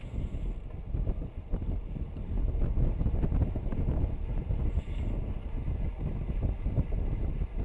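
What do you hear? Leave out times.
Wind buffeting the microphone of a bike-mounted camera at racing speed, mixed with tyre and road rumble from road bikes on pavement.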